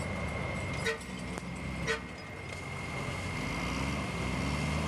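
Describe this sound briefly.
Engine of a bobbed military 2½-ton 'deuce' truck running under load as it works through a mud hole.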